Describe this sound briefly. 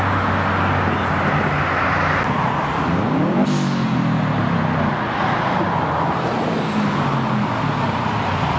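Modified cars' engines idling and revving as they pull out.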